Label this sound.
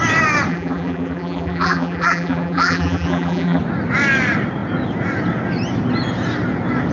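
crow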